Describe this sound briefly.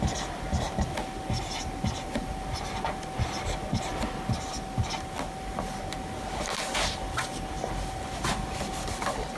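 Marker writing a row of numbers on a white board: faint short scratches and taps of the tip.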